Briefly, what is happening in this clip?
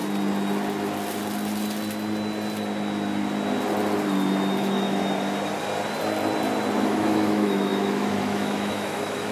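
Shark Powered Lift Away NV681UKT upright bagless vacuum cleaner running on carpet as it is pushed back and forth: a steady motor hum with a thin high whine, its pitch dipping slightly now and then.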